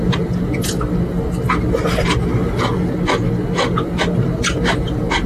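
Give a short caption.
Close-miked wet mouth sounds of eating soft food by hand.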